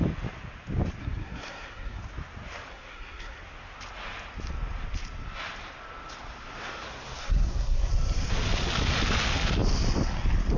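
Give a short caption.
Wind buffeting the camera microphone in gusts.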